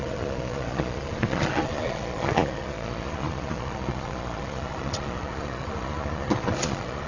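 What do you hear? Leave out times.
Yamaha NMAX V1 scooter's single-cylinder engine idling steadily.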